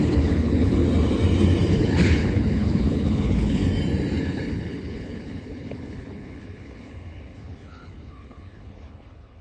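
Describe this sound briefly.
Container freight train wagons rolling past on a curve: a steady rumble of steel wheels on rail.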